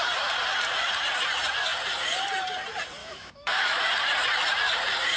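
Breathy laughter, with a short break a little past the middle, cutting off suddenly near the end.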